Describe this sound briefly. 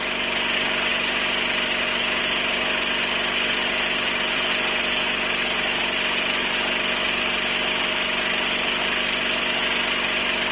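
Film projector running: a steady mechanical whir with a constant hum that does not change.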